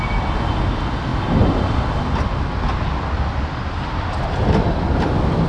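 Busy city street ambience: a steady rumble of traffic, with a few faint ticks.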